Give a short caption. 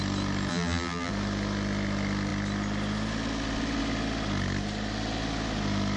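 Case 235 compact tractor's diesel engine running steadily, its pitch shifting a few times as the revs change.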